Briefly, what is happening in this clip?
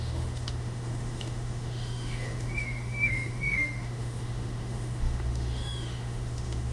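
Birds chirping in short, scattered calls over a steady wash of running water and a low steady hum.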